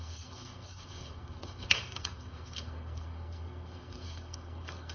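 Paper and cardstock being handled and rubbed: several short swishes, with a sharp click about two seconds in and a few lighter ticks after.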